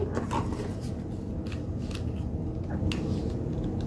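Light handling noises: a few short clicks and rustles as yarn pompoms and craft tools are picked up and worked by hand, over a steady low background hum.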